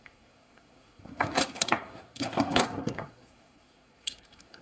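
Small brass and metal parts of a garden ball valve being screwed together by hand: two spells of rapid metallic scraping and clicking about a second and a half and three seconds in, then a single sharp click near the end.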